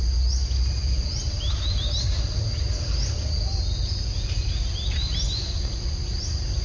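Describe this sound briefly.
Forest ambience: insects droning steadily at a high pitch.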